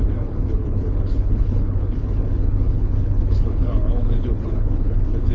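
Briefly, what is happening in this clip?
Steady low road and engine rumble inside the cabin of a car cruising at highway speed.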